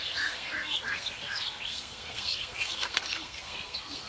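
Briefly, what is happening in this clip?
Several birds chirping and calling.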